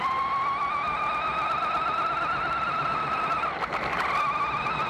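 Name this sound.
RC car motor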